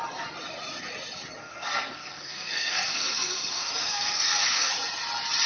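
Oxy-fuel cutting torch hissing as it cuts through steel. The hiss grows louder about halfway through.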